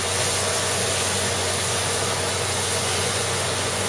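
Steady hiss over a constant low hum from the open oven, fully up to temperature, while batter is poured into the hot fat in a muffin tin.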